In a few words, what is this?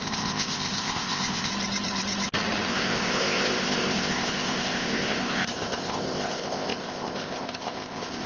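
drill press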